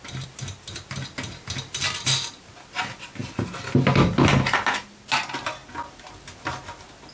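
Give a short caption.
Small brass model steam engine with two double-acting cylinders, running on steam from its boiler.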